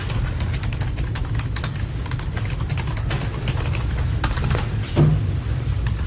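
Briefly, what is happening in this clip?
Typing on a computer keyboard: quick, irregular key clicks, over a low steady room hum.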